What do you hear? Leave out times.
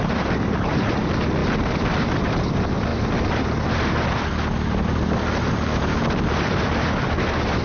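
Racing go-kart engine running hard at racing speed, heard close up from the kart itself, its pitch shifting only a little through the corners.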